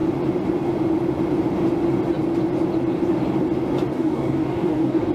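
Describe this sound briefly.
Steady cabin noise of a Boeing 737-800 in flight: the constant drone of the jet engines and airflow.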